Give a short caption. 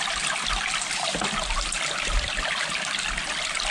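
Steady trickling of a small stream, with a few sharp knocks of stones being set down on a dry-stone wall.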